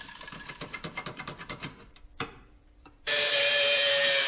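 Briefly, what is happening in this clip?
Power tool cutting sheet metal off a truck firewall. It first winds down with a falling whine.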